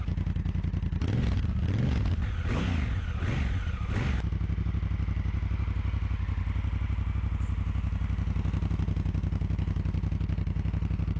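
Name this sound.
motorcycle exhaust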